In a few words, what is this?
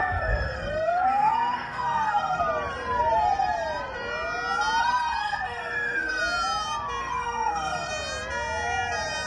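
siren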